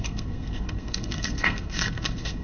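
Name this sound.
card handling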